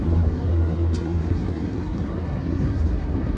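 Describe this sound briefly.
Steady low road-travel rumble of a moving vehicle in city traffic: engine and tyre noise, rising and falling gently with speed.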